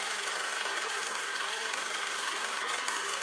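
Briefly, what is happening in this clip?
Film projector running: a steady mechanical whirr with a constant high whine.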